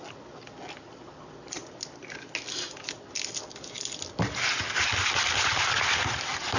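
Fried vegan chicken wings shaken in a covered bowl to coat them in barbecue sauce: after a few light clicks, a dense crackly clatter starts about four seconds in.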